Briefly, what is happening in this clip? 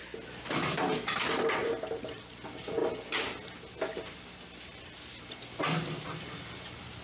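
Bowling-centre ambience.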